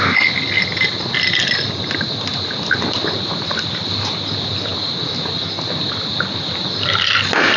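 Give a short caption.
Insects singing in a steady high trill. Short clinks of ice in a glass come through it.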